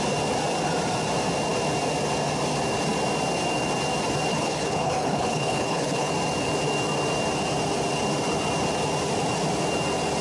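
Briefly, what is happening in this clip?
4-axis CNC router with its electric spindles running at speed, a steady high whine over a loud machine noise, as the horizontal spindle drills holes into the edge of a wood panel.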